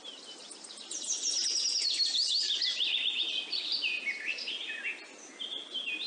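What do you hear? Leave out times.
Several birds chirping and singing, many short calls overlapping.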